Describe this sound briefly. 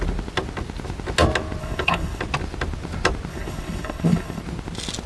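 A screwdriver working at the steering column's switch assembly on a Nissan 240SX gives a few scattered clicks and metallic clinks, one of them ringing briefly, over a low steady background hiss.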